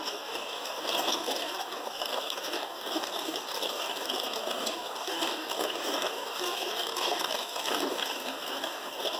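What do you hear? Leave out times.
A shallow mountain creek rushing and burbling over rocks, close by and steady.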